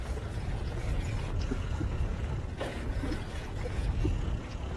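Outdoor background noise while walking along a paved park footpath: a steady low rumble with a few faint, scattered ticks.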